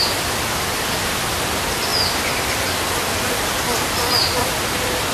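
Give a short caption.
Steady outdoor background hiss.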